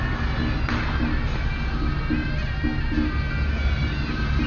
蘇澳鎮港邊里, Yilan County - Small village
In the square, Funeral, Hot weather, Traffic Sound, Birdsong sound, Small village, Garbage Truck
Yilan County, Taiwan, 28 July 2014